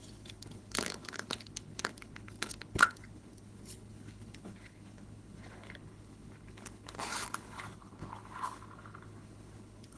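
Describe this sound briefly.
Small plastic containers handled and opened over a tray of slime, with scattered clicks, crackles and rustles.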